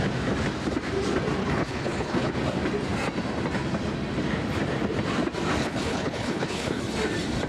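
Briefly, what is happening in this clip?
Freight cars rolling past close by: a steady, loud rumble of steel wheels on rail with clickety-clack over the rail joints.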